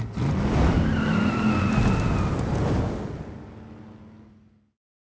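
A car engine revving hard with a high squeal over it, peaking for about two seconds and then dying away to silence about four and a half seconds in.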